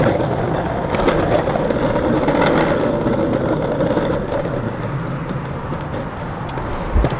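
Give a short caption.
Longboard wheels rolling over rough asphalt: a continuous gritty rumble.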